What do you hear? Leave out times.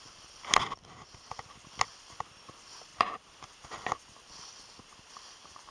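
Footsteps crunching and rustling through dry wheat stubble.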